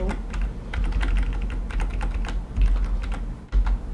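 Computer keyboard keys being tapped in a quick, irregular run of clicks.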